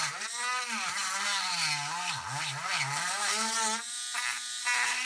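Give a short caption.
Small handheld electric rotary tool cutting into a hard plastic toy car shell: the motor's pitch sags and recovers over and over as the bit bites into the plastic.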